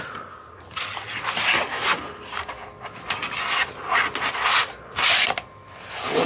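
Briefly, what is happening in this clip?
A plastic DVD case and its paper inserts being handled: rustling and scraping.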